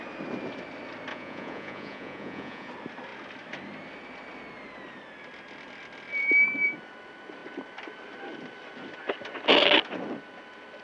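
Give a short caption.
Nissan 240SX rally car running quietly at low speed, heard from inside the cabin, its faint engine note falling slowly as it slows.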